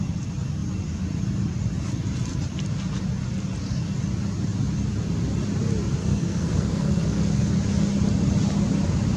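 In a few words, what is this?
vehicle engine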